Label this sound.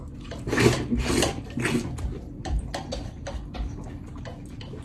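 noodle slurping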